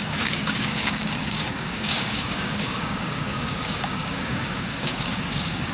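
Dry leaf litter crackling and rustling in many small clicks over a steady low outdoor rumble, with one faint short high squeak about three seconds in.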